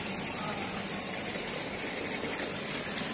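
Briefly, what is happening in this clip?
Water pouring and bubbling in aerated live-seafood tanks, a steady rush with a low hum underneath.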